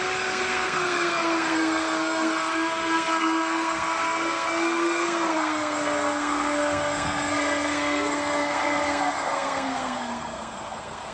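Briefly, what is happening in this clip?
Electric motors of a homemade RC jet boat whining as it runs on the water, over a steady hiss.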